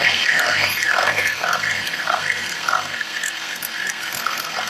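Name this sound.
cordless drill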